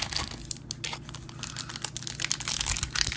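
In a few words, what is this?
card pack wrapper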